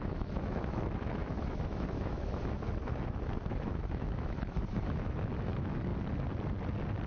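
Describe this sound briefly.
Camera drone's motors and propellers running steadily in flight, with wind buffeting the microphone.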